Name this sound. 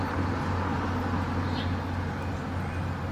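vehicle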